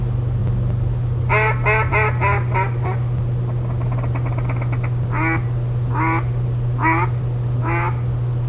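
Duck call with a burnt hedge (Osage orange) wood barrel and acrylic insert, blown as quacks: a quick string of about six, then a soft fast chatter, then four single quacks spaced under a second apart.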